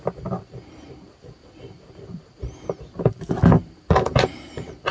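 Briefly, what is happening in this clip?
An eraser rubbing a red-copper 5-won coin on a plastic tray to polish off tarnish.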